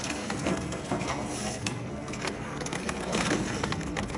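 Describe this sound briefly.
Twin-shaft industrial shredder's hooked cutter discs tearing apart a motorcycle: continuous crunching of metal and rubber, full of sharp cracks.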